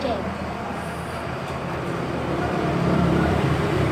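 Busy eatery din: voices talking over a steady low hum.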